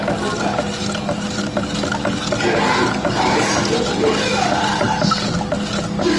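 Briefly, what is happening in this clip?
A stick stirring thick emulsion wall paint in a plastic bucket, with irregular sharp clicks and knocks as it strikes the bucket's sides. A steady low hum runs underneath.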